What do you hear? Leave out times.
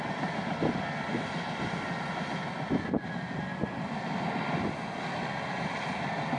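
Caterpillar D9 bulldozer working: its diesel engine runs steadily under load, the steel tracks clank now and then, and a high wavering whine comes and goes.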